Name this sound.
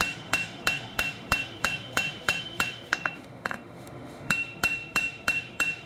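hammer on anvil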